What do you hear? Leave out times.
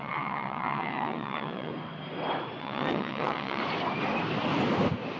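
Aircraft engines running loud: a steady low hum under a rushing noise, with high whining tones that slowly glide in pitch.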